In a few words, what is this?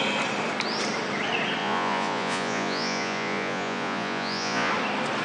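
bird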